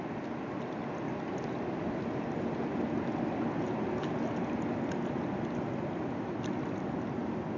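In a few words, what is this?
river water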